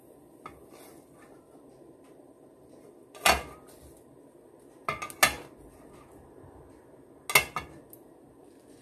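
Sharp metal clinks of a cooking pot and utensils: one about three and a half seconds in, then two quick pairs near the middle and near the end. Under them runs a faint steady hum.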